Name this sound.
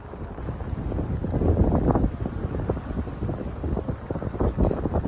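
wind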